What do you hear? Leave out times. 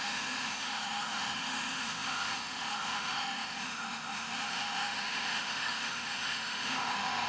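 Electric scroll saw running steadily, its reciprocating blade cutting through plywood.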